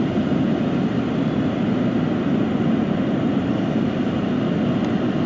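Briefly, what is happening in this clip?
Fire engines' diesel engines running with a steady low rumble.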